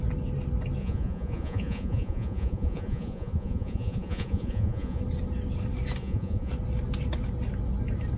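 Steady low rumble and faint constant hum inside a parked car's cabin, with a few faint, scattered light clicks as fries are picked up and eaten.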